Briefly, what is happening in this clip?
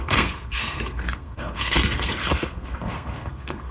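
Paper and card of a K-pop album being handled: rustling and crinkling with a few sharp clicks and taps.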